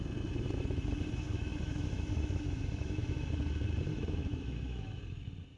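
Loud, deep rumbling with a steady high ringing tone over it, which fades a little and then cuts off abruptly near the end.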